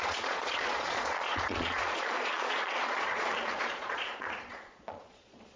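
Seated audience applauding, a dense patter of many hands clapping that fades out about four and a half seconds in.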